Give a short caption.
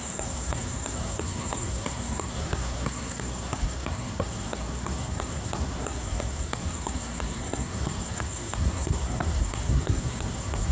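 Crickets trilling in a steady, high-pitched night chorus, with faint ticks and clicks throughout.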